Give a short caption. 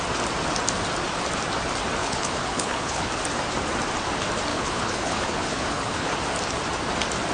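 Steady rain: an even hiss, with scattered sharp ticks of drops.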